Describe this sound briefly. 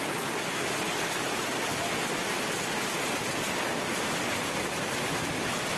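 Hailstorm: hail and heavy rain pelting the ground and hard surfaces, a loud, dense, steady noise.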